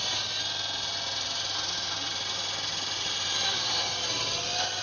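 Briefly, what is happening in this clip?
Table-mounted circular saw running, a steady hum with a few sharp knocks.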